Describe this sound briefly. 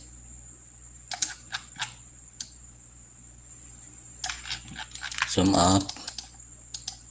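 Computer mouse and keyboard clicks, single and irregular, as pen-tool anchor points are placed on a photo in Photoshop. A thin steady high whine and a low hum run underneath.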